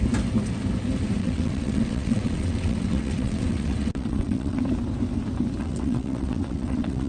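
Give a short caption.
Beef and bean sprouts sizzling on a cast-iron griddle pan over a wood stove, a steady crackling hiss.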